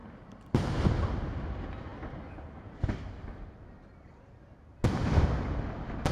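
Aerial firework shells bursting: four sharp bangs, the second weaker, the last two about a second apart. Each bang is trailed by a long rolling echo that fades away.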